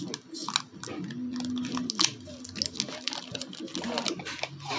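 Amber Kapton tape crinkling and crackling in irregular small clicks as it is pulled off the roll and wrapped around a lithium-ion battery pack.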